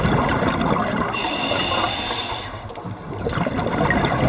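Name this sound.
scuba regulator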